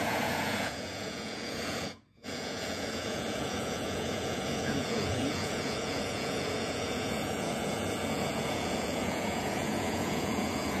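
Gas blowtorch flame hissing steadily while heating a seized, diesel-soaked threaded joint on a Snider Enfield rifle to break the seal. The sound drops out briefly about two seconds in, then carries on.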